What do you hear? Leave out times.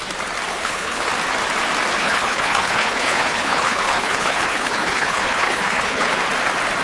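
The last piano chord fades into a brief hush.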